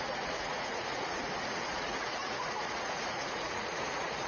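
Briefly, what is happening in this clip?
Waterfall rushing steadily, a continuous even roar of falling water, with a couple of faint brief high calls over it.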